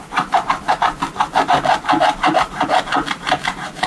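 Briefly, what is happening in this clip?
Wooden scratch stylus scraping the black coating off a scratch-art page in quick short back-and-forth strokes.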